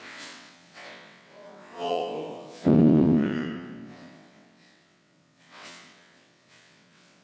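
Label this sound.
atlas stone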